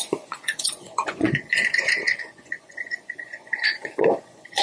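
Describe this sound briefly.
Close-miked chewing of a mouthful of food: irregular wet mouth clicks and bites.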